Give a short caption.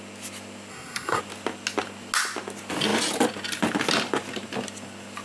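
Clicks and rattles of a VFC HK417 gas blowback airsoft rifle's lower receiver being handled and its fire selector lever switched.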